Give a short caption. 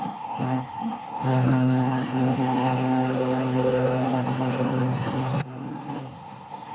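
CNC router's small rotary-tool spindle engraving into an acrylic sheet: a steady motor hum and whine.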